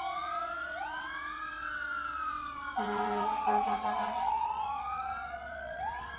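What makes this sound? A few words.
fire engine siren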